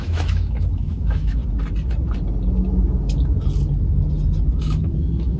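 Close-miked chewing of McDonald's french fries: soft, irregular crunches and mouth sounds over a low steady hum.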